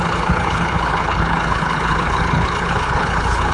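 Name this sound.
tractor engine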